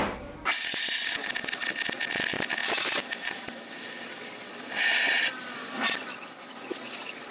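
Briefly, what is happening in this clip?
Burning pyrotechnics giving a loud steady hiss with dense crackling.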